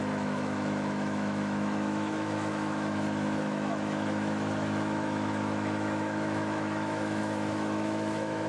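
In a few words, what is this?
boat engine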